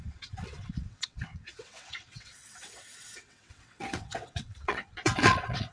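Close eating sounds: chewing and mouth smacks with irregular small clicks and soft low thuds, and a louder burst of noise about five seconds in.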